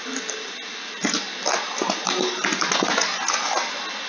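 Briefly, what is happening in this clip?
Typing on a computer keyboard: short runs of key clicks with pauses between them.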